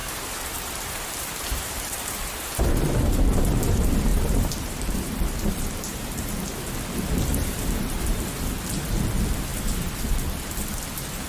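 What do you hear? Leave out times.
Steady rain with thunder.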